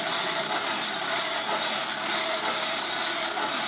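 Hand-cranked fan blower on a mud cookstove running steadily, a loud rush of air with a faint steady whine, forcing air into the fire.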